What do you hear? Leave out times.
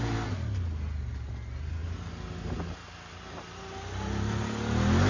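Honda Talon 1000R side-by-side's engine heard from the cockpit while driving off-road, its pitch rising and falling with the throttle.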